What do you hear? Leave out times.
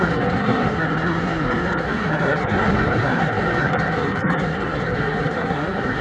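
Lexmoto Milano scooter's engine running steadily at cruising speed, with road and wind noise, heard close up from the handlebars.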